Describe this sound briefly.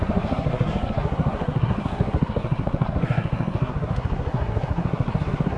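KTM 250 Duke (third generation) single-cylinder engine idling steadily with a rapid, even pulse.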